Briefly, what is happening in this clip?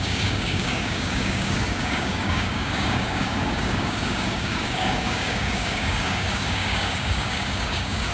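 Freight train of flatcars carrying trash containers rolling past, a steady heavy rumble with constant clatter of steel wheels on the rails.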